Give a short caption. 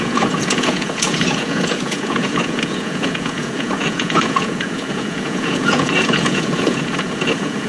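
Open Land Rover game-drive vehicle driving over rough bush track.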